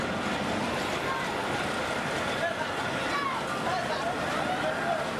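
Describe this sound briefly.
A Bangladesh Railway diesel locomotive and its passenger coaches rolling slowly into a station, the engine running and the wheels rumbling on the rails. A steady high squeal runs under it, and the sound grows a little louder as the coaches pass.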